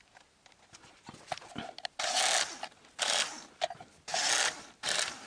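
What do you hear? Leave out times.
A tool tightening the small oil pump cover bolts on a Toyota 3S-FE-type engine. A few light metallic clicks come first.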